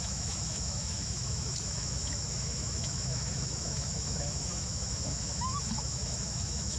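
Steady high-pitched insect drone over a low steady rumble, with a few faint clicks and one short rising chirp about five and a half seconds in.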